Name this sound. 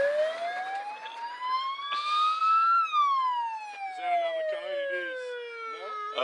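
siren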